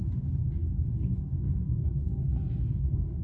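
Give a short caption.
Steady low rumble, with a few faint rustles and soft taps as a fabric headband is tied on over the hair.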